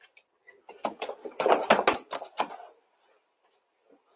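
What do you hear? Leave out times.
Bare feet stepping and shuffling on judo mats while a homemade gi-clad throwing dummy is gripped, turned into and thrown. Scattered light knocks and slaps run throughout.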